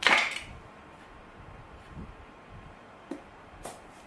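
A spoon clattering against a glass jar, one short clink and scrape about a quarter second in, followed by a couple of light clicks near the end.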